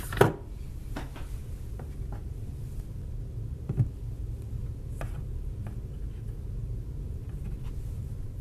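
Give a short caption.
Rubbing, scraping and scattered clicks of a plastic Millennium Falcon charging pad and its cable being handled on a wooden table, over a steady low hum.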